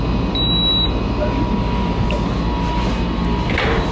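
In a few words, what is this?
thermometer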